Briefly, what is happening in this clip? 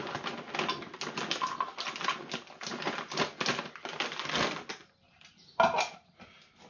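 Dry Frolic dog-food kibble rattling and clattering in long bursts of fast little clicks, as it is scooped from its bag and poured into a plastic bucket of pellet groundbait.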